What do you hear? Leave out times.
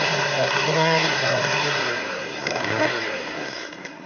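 Small two-stroke chainsaw engine idling.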